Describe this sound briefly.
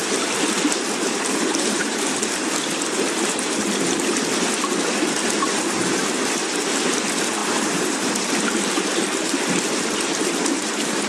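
Steady, even hiss of rain-like falling water, with no swells or breaks.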